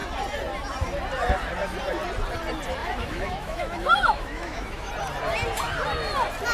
Bristol, City of Bristol, UK - Last Day Of School Term.
Children in park after the last day of the summer term. Recorded on Marantz 660 with two Rode condeser mics.